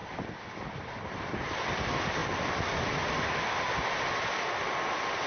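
Propane hand torch flame running against a chew bone, a steady rushing hiss that grows louder about one and a half seconds in, with wind buffeting the microphone.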